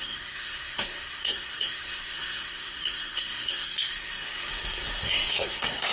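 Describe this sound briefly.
Scattered small clicks and clinks as a row of candles in glass holders is lit with a long butane lighter.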